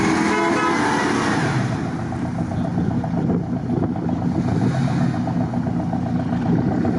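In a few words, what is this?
car engine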